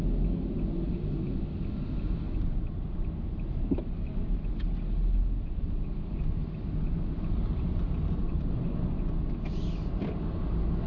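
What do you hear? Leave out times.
Steady low rumble of engine and tyre noise inside a car driving slowly on city streets.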